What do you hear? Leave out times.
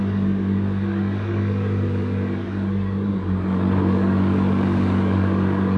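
A few clicks.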